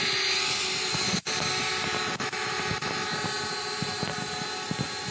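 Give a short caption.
Flitt foldable selfie quadcopter's motors and propellers whining as it hovers and flies.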